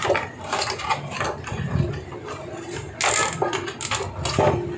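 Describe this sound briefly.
Black plastic motorcycle front fender being handled and rubbed by hand.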